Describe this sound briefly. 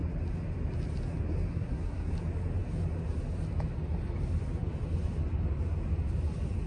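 A moving express bus heard from inside the cabin: a steady low rumble of engine and road.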